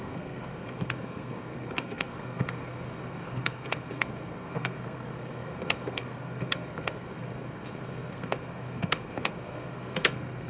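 Plastic keys of a desk calculator tapped with a pen tip: a run of irregular, sharp clicks as a sum is keyed in.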